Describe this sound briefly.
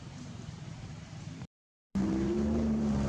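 A motor engine running with a steady low hum.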